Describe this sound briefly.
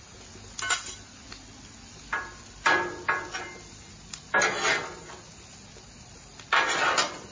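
Steel spatulas scraping and clacking irregularly on a hot Blackstone steel griddle top as chopped meat and peppers are cut and pushed into portions, over a steady sizzle of the food frying.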